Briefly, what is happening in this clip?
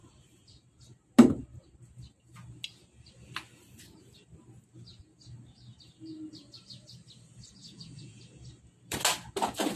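Small birds chirping and ticking over and over.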